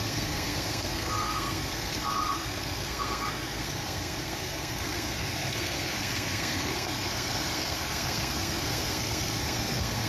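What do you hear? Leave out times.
Heavy rain pouring steadily onto a flooded street, mixed with cars and trucks driving through the standing water.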